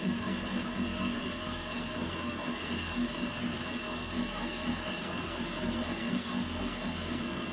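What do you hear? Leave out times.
Steady hum of factory machinery running, with several constant tones over a low fluttering throb.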